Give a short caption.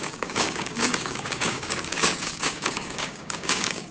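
A shiny plastic snack packet crinkling and crackling as it is handled and cut open with scissors: a dense, irregular run of crackles.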